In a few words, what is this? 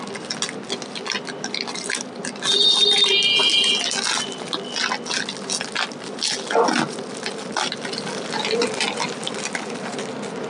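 packaging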